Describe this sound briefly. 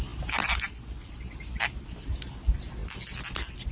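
Small birds chirping in quick short calls, with several sharp clicks and knocks close by.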